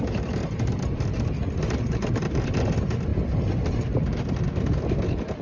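Go-kart driving around a track at speed, heard from the driver's seat: a loud, steady mix of engine and road noise with constant rattling.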